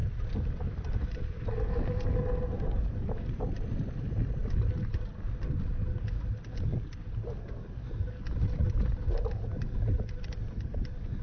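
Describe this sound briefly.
Mountain bike rolling down a dirt singletrack: steady rumble of tyres and wind on the chest-mounted microphone, with scattered clicks and rattles from the bike.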